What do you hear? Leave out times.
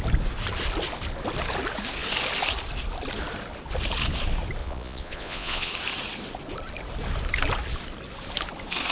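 Wind buffeting the microphone over water sounds at the lake edge.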